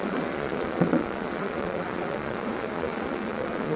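Heavy rain falling steadily on trees, grass and paving, with one brief thump about a second in.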